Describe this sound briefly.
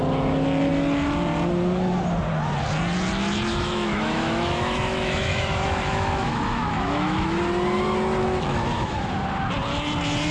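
Drift car engine revving up and down, over and over, through a drift run, with tires screeching and sliding throughout.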